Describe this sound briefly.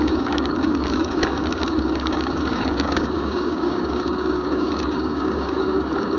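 Steady wind and road noise from a bicycle rolling along a paved bike lane, picked up through a camera mounted on the bike, with a few faint clicks and rattles.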